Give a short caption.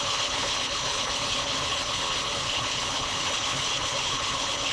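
Metal lathe running steadily while a parting tool is fed in to part a small turned piece off the bar stock, a constant mechanical whine of motor and gearing with the cutting noise.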